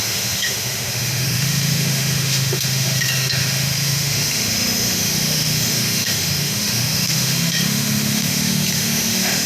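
Scissors and metal tongs clicking and clinking now and then against a cast-iron sizzling plate as chicken is cut up and turned. Under them runs a steady low engine drone.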